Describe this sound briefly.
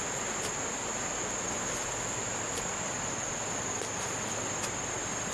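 Insects chirring in one steady, high, unbroken note, with scattered faint clicks and knocks.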